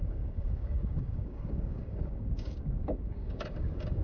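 Wind buffeting the microphone over the steady wash of the sea around a small drifting boat, with a few short sharp clicks in the second half.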